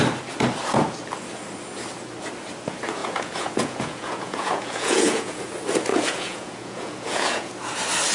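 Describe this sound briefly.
A foam knife-holder block and its fabric hard case being handled on a wooden table: irregular rustling, scraping and soft knocks.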